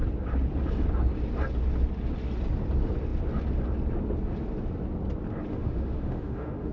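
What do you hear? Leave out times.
Suzuki Jimny running at low speed over a rutted, muddy track, heard from inside the cabin as a steady low rumble.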